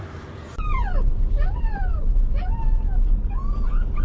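Gulls giving repeated wailing calls that glide up and down in pitch, over heavy wind rumble on the microphone that starts abruptly under a second in.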